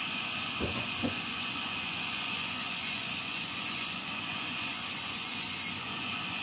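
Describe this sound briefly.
Automatic band saw blade sharpener running, its grinding wheel giving a steady grinding hiss on the blade's teeth. It has a few louder, brighter spells.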